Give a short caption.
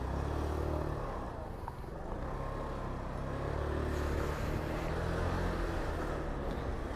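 Motor scooter pulling away and riding in street traffic.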